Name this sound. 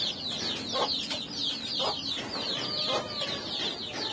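chicken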